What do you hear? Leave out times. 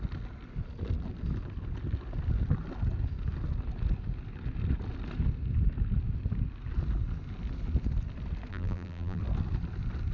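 Wind buffeting the microphone: a steady low rumble with scattered clicks and knocks.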